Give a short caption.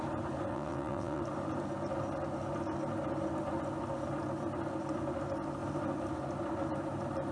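Dick SM-111 electric knife-sharpening machine's motor running with a steady hum, switched on just as it begins.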